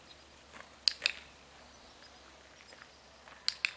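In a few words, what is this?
clicker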